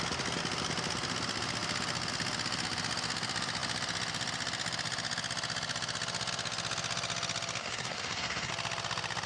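Tractor diesel engine running steadily with a fast, even chugging.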